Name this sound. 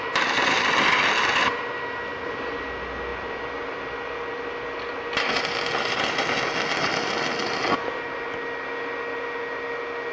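arc welder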